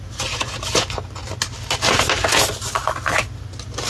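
Paper greeting card and envelope being handled: a handful of light clicks and soft paper rustles as the card is slid out of the envelope and set down.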